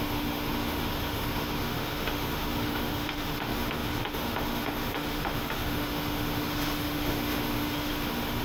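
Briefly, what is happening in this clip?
Steady hum of a motor or fan.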